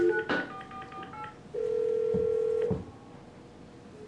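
Desk telephone: the dial tone cuts off, a quick run of touch-tone keypad beeps follows, then a single ring of the ringback tone lasting about a second.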